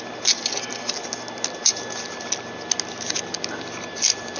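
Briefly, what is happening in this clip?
Plastic parts of a Transformers Scout-class Breacher action figure clicking and snapping as its limbs and panels are moved into robot mode: scattered light clicks.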